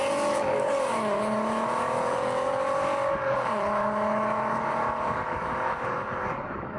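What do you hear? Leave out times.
2004 VW R32's 3.2 L VR6 through a full Billy Boat exhaust, accelerating hard away and revving up through the gears.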